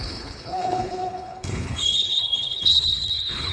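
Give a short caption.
Basketball bouncing on a court during play, with short high-pitched squeaks.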